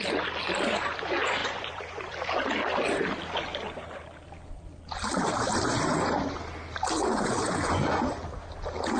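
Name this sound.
kayak paddling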